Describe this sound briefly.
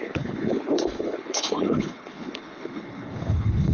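Soccer balls being kicked on artificial turf during a passing and dribbling drill.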